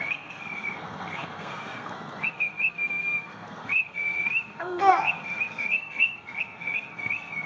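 Someone whistling to a baby in a quick run of short, high notes, each sliding up and then holding or dipping. About four and a half seconds in, the baby gives one short coo that falls in pitch.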